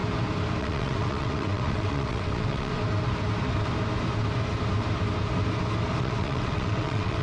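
Steady mechanical rushing noise with a low hum, unchanging throughout.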